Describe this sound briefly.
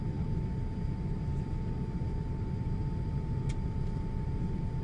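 Steady cabin noise of a Boeing 787-8 Dreamliner in flight.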